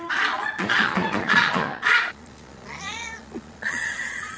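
A Chihuahua crying out in shrill, broken yelps while its nails are clipped, for about two seconds. Then a calico cat meows once, its pitch rising and falling.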